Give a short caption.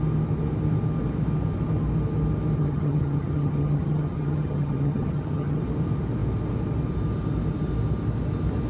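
ATR 42-600's turboprop engines and propellers heard from inside the cabin on final approach: a steady drone with a strong low hum, holding an even level.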